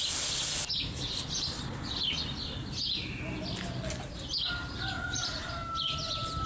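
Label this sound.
birds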